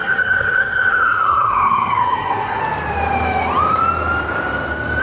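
Fire truck siren sounding a slow wail: one tone that sags slowly in pitch for a few seconds, then sweeps sharply back up about three seconds in, over a low engine rumble.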